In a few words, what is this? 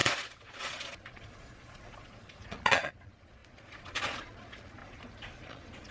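plastic bag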